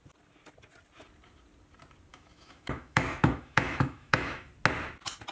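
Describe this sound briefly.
Plywood bike parts and small metal hardware being handled on a wooden workbench: faint rustling.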